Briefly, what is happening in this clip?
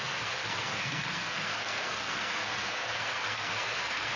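H0-scale model passenger train running on the layout's track.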